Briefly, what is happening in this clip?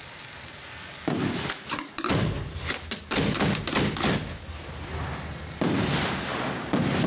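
Fireworks going off close at hand.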